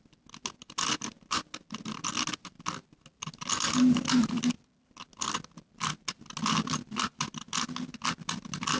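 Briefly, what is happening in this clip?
A 3x3 Rubik's cube being turned by hand: quick, irregular runs of plastic clicks and scrapes as its layers are twisted while it is solved.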